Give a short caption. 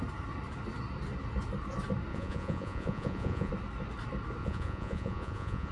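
JR West 289 series electric train running, heard from inside the passenger cabin: a steady low rumble of wheels on rail.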